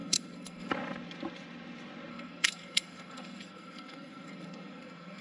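Sharp clicks in two close pairs, one early and one about halfway through, with a short rustle between them, over a low steady background.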